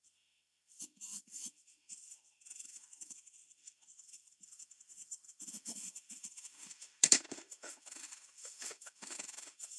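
Short, irregular scratchy strokes of a graphite pencil and a paper blending stump rubbing over drawing paper, with one sharp knock a little past seven seconds in.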